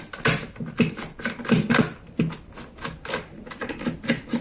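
Irregular plastic clicks and knocks from the Opus BT-C3100 charger's housing being handled and worked open after its four screws, the loudest knock about two seconds in.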